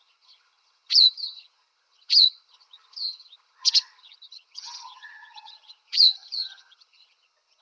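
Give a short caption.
White wagtail (Motacilla alba) calling.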